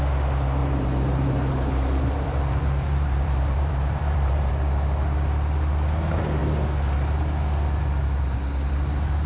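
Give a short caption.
Mitsubishi Pajero off-roader's engine running under load as it drives through deep mud, its revs stepping up and down.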